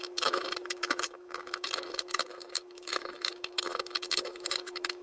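Quick, irregular small clicks and ticks of a precision screwdriver working the tiny screws out of a Redmi phone's plastic mid-frame, over a faint steady hum.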